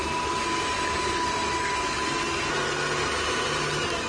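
Electric hand mixer running at speed, its beaters whipping eggs and sugar in a stainless steel bowl for a genoise sponge. A steady motor whine that winds down near the end.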